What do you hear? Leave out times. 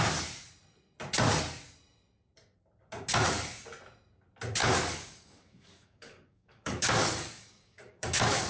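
Pneumatic nail gun firing nails into wooden boards, in pairs.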